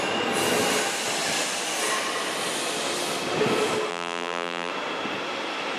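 MTR South Island Line S-train, an electric multiple unit, running away along the track: a steady rumble of wheels and rails with whining tones on top. A brief louder swell comes about three and a half seconds in, and after it the sound settles into a slightly quieter, even run.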